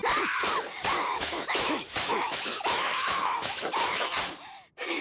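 Anime-style paper fan (harisen) smacks, about four a second, under a high voice crying out; the slaps stop near the end.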